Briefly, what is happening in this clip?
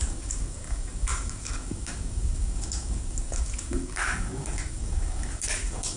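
Light plastic clicks and snaps as the clamshell package of a laptop RAM module is prised open by hand.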